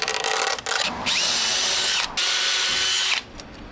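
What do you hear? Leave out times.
A sequence of workshop sounds on a painted plywood panel. It opens with quick strokes of hand sanding with a sanding block.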